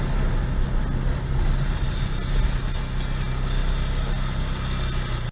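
Steady engine hum and road noise inside a moving car's cabin, picked up by a dash cam. It cuts out for a moment near the end.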